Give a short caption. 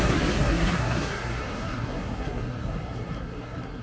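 Heavy dump truck passing close by on the street.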